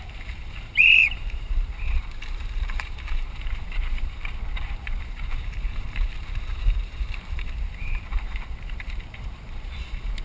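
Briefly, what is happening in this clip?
Rumble and wind buffeting on a helmet-mounted camera as a mountain bike rides over a gravel track.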